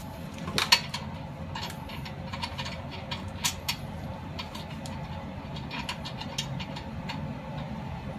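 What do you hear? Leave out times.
Metal clinks and knocks of a wrench working the nut of a new ball joint on a car's lower control arm. They come irregularly, a few at a time, over a steady low hum.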